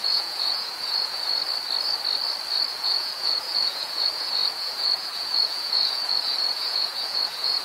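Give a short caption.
A faint, steady, high-pitched insect chorus trilling without a break.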